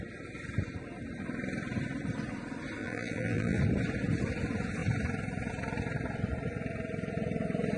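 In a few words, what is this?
vehicle engine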